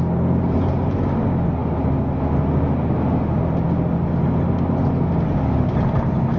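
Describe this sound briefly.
Hino PDG-KV234N2 city bus running on the road: a steady engine drone over road noise.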